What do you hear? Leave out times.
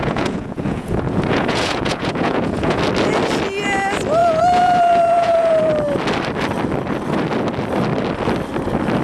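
Gusting wind buffeting the microphone.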